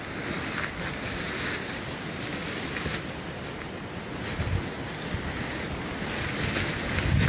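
Leaves and brush rustling close to the microphone, mixed with wind noise, as a person pushes through dense undergrowth. There are a couple of low thumps, about midway and near the end.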